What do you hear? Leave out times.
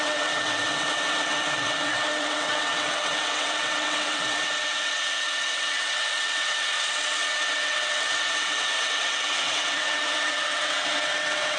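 CNC router's electric spindle spinning up.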